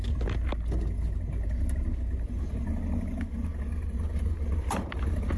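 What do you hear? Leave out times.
A steady low rumble from the 1969 Ford F-250 running, its rebuilt 360 V8 under way.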